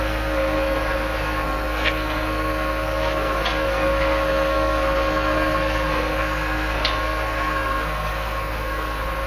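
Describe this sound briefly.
A steady mechanical hum with a low rumble, holding the same pitch throughout.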